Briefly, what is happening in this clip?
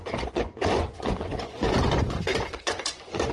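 Rummaging through a cluttered aluminium checker-plate toolbox: its contents clattering and knocking irregularly.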